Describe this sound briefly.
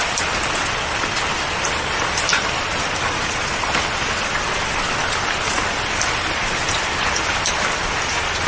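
Gentle rain falling steadily: an even hiss with scattered single drops ticking sharply through it.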